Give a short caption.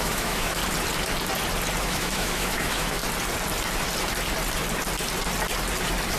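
Steady rain falling, with many separate drops clicking sharply on a hard surface over an even hiss.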